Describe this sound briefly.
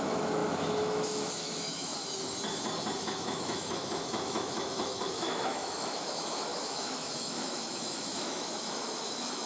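Hydraulic breaker on a wheeled excavator hammering into a brick wall, a rapid, even run of blows.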